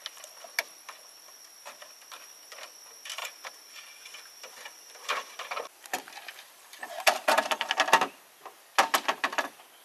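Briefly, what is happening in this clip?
Bamboo frame poles and deck creaking and clicking in rapid runs as they are gripped, hung from and pulled.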